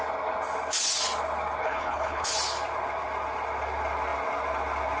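Diesel locomotive running steadily, with a loud air-brake hiss about a second in and a shorter, weaker one about a second and a half later.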